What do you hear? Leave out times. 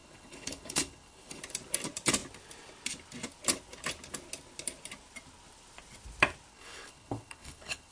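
Irregular sharp clicks and light metallic ticks, some in quick runs, from a hand screwdriver tightening the screws that join the two aluminium halves of a Simson S51 engine crankcase.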